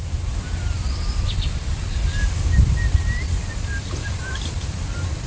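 Rural field ambience: birds calling with thin, wavering whistles and a few short high chirps, over a steady faint high hiss and a low rumble.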